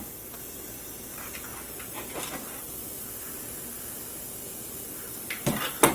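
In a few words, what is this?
workbench handling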